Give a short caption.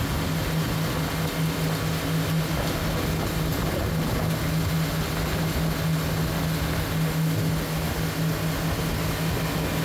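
Boat engine running under way.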